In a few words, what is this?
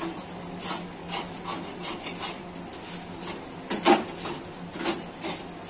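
spoon in pan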